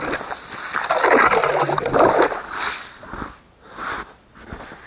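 Hand ice auger being cranked into a hole in the ice: its blades scrape and crunch through ice and slush for about three seconds, followed by a few shorter scrapes.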